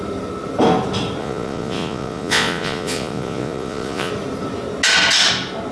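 Sharp metal clanks and knocks from a steel bumper-mounted tire carrier being handled and fitted: one knock about a second in, a lighter pair around two and a half seconds, and the loudest double clank near the end.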